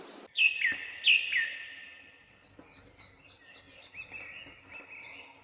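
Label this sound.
bird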